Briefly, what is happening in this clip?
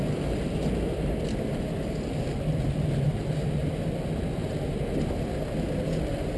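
Inline skate wheels rolling over a paved sidewalk: a steady low rumble.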